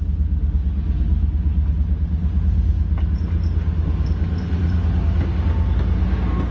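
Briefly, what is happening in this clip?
Two-stroke V12 diesel of a Soviet M62-series locomotive running with a loud, steady, deep rumble.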